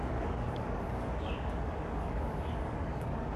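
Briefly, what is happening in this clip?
Steady low outdoor background rumble with no distinct events. The wooden stick picking hair off the rubber glove is not heard above it.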